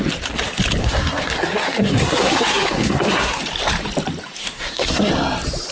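Wind rumbling in gusts on the microphone over open water, with scattered knocks and rustles as a landing net on a long pole is swung out and brought back aboard a bass boat.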